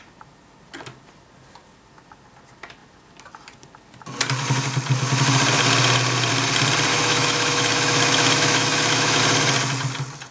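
A few faint clicks, then about four seconds in the Adler 189A sewing machine starts and runs steadily, its motor humming and the needle stitching in a fast even rhythm, for about six seconds before slowing to a stop, with one more click near the end.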